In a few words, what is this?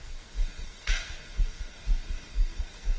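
camera handling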